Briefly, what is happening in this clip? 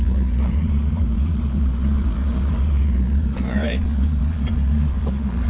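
Fishing boat's engine running steadily at low speed, a continuous low drone with a steady hum.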